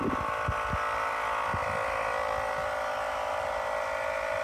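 Portable tire-inflator air compressor running steadily with a constant high-pitched drone, pumping air into a vinyl inflatable pool. A few light knocks sound in the first two seconds.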